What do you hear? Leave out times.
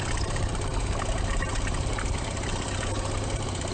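Boat's outboard motor running steadily at trolling speed, with water washing against the hull.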